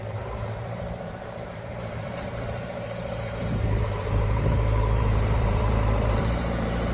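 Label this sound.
backhoe loader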